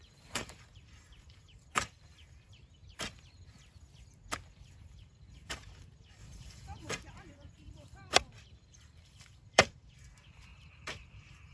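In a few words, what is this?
hoe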